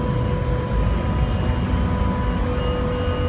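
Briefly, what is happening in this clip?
Spiral freezer refrigeration plant machinery running.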